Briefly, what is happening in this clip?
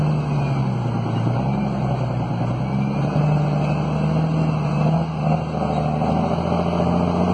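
Diesel engine of a loaded logging truck labouring up a dirt grade, running steadily under heavy load.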